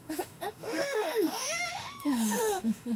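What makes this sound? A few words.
child laughter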